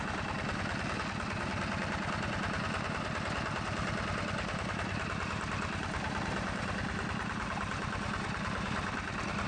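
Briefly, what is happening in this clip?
Two-wheel hand tractor's Yanmar TF85 single-cylinder diesel engine running steadily under load, with a rapid, even chugging, as the tractor churns through paddy mud.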